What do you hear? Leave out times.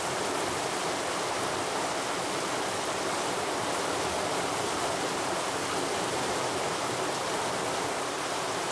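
Mountain stream rushing steadily, an even, unbroken wash of water noise.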